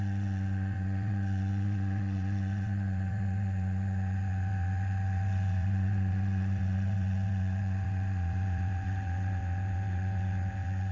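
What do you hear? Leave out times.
HobbyZone Super Cub LP's electric motor and propeller running at a steady throttle in flight: a constant hum with higher, level tones over it, heard through a camera mounted on the plane.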